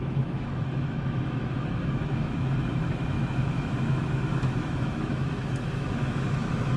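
Draft inducer motor of a Trane gas package furnace running with a steady hum, its burners not yet lit: the unit is being called for heat with the thermostat jumped out and has not fired.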